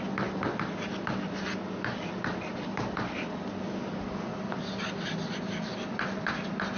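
Chalk tapping and scratching on a chalkboard as words are written: a run of sharp clicks, a lull a little after halfway, then a few more clicks, over a low steady hum.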